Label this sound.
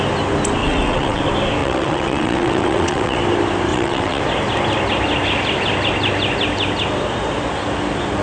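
songbird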